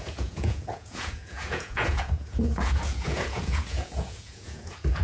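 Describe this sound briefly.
German shepherd puppies playing rough over shredded toilet paper: a string of short, irregular scuffles and rustles.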